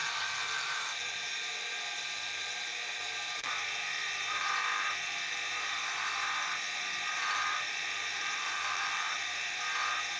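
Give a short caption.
Electric motor spinning a sanding drum, making a steady whirring hiss.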